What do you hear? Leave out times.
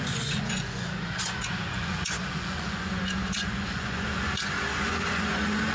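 An engine running steadily with a low hum, with a few sharp metallic clinks over it.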